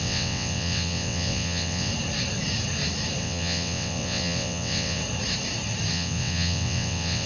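Night insects chirping in a steady chorus, one pulsing about twice a second over high steady trills. A low hum underneath grows louder about six seconds in.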